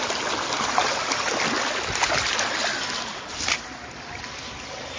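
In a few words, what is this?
flowing water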